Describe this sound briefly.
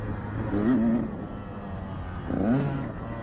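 2018 KTM 150 SX two-stroke motocross bike running hard, its engine pitch climbing and dropping again and again as the throttle is opened and shut.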